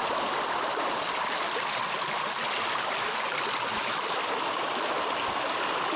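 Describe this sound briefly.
Flowing stream, a steady, unbroken rush of water.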